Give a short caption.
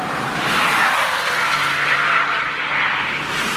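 Cars passing close by one after another on a race track, engines running hard through a corner.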